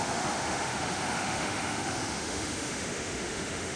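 Steady rushing of a creek running over small rapids and rock ledges.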